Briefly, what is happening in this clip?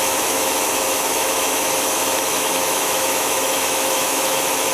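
Miyano BND-34S CNC turning center running a program: a steady mechanical whir with steady whining tones from the spindle drive and machine.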